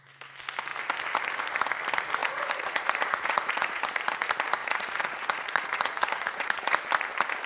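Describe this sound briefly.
The last low note of a brass and percussion ensemble's final chord dies away in the hall's reverberation.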